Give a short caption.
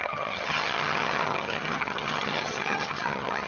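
Ice hockey play: skate blades scraping and carving on the ice, with sticks and puck clacking.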